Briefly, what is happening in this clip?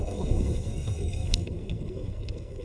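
Underwater recording of scuba divers' regulators.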